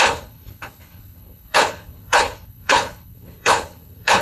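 Handheld chiropractic adjusting instrument firing against a small dog's spine: about six sharp clicks at uneven intervals of roughly half a second to a second.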